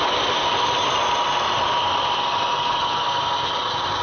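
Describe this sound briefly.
HO scale model freight train rolling past: a steady whir of metal wheels on the track.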